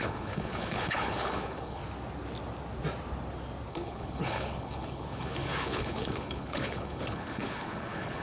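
Footsteps and handling noises on wood-chip ground: irregular scuffs, rustles and small knocks as logs are handled, with one sharper knock near the end.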